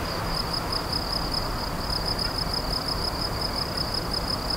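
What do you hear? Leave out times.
An insect trilling.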